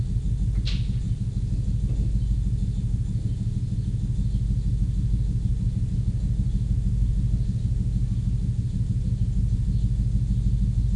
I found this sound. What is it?
BG SaSc Low Bass Pulse Construction Work 01 Jackhammer Distant
Low Bass Pulse Construction Work 01 Jackhammer Distant
Low, Construction, Bass, 01, Work, Jackhammer, Pulse, Distant